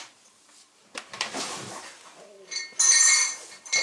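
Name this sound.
cordless drill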